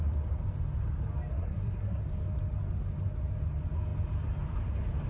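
Inside a bus cruising at freeway speed: a steady low rumble of engine and road noise fills the cabin, with a faint steady whine above it.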